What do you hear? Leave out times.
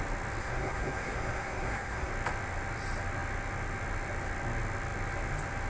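Steady background hiss and low hum of room tone.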